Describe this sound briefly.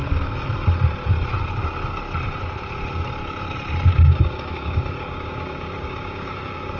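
Dirt bike engine slowing down.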